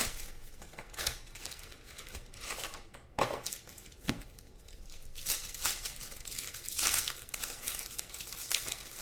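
Trading-card pack wrappers being torn open and crumpled by hand: irregular crinkling and short rips of foil and plastic, the busiest stretch a little past the middle.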